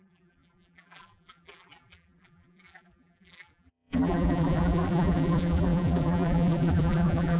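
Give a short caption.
Loud, steady rush of wind and road noise in a moving car.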